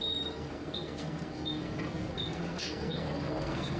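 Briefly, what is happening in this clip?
Scania L94UB single-deck bus engine heard from inside the saloon, working hard under load.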